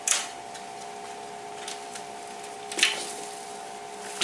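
A stepladder being handled and set down, knocking three times: shortly after the start, about three seconds in, and near the end. A steady two-tone hum runs underneath.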